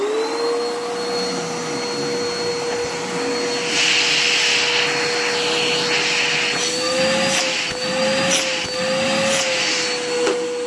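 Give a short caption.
Bissell PowerForce Helix upright vacuum cleaner switched on and running with a steady motor whine.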